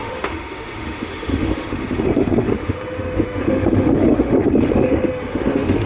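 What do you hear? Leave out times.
Heavy diesel engine running steadily.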